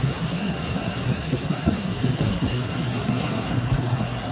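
A sailboat's inboard auxiliary engine running steadily under power, a continuous low drone.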